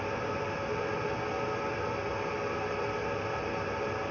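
Steady whir of a convection oven's fan running: an even rushing noise with a faint steady hum under it.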